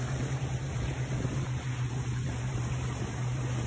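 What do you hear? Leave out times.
Outboard engine of a rigid inflatable boat under way, a steady low hum under the rush of water and wind.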